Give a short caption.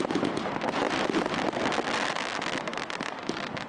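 Massed fireworks: many bangs and crackles overlapping without a break, a dense continuous barrage.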